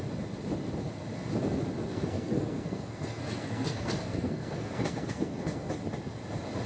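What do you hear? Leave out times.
Indian express train passenger coach running at speed, heard from on board: a steady loud rumble of wheels on track with clickety-clack of the wheels over rail joints.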